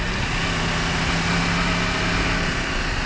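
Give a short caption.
Yamaha R1's crossplane four-cylinder engine running through a slip-on exhaust as the bike rides through traffic, with steady wind and road rush.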